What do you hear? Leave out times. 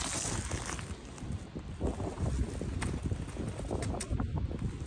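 Wind rumbling on the microphone over pebbles clicking and clattering on a shingle beach.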